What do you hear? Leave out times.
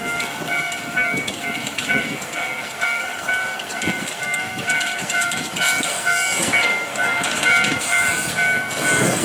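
Amemiya-built 1928 narrow-gauge forest-railway steam locomotive working slowly, its exhaust chuffing in a slow, even beat, with a level-crossing warning bell ringing in a steady pulse over it.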